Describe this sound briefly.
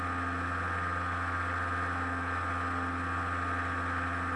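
Radio-controlled FPV airplane's motor and propeller running steadily in flight, picked up by the onboard camera: a deep hum under a steady higher whine, holding the same pitch throughout.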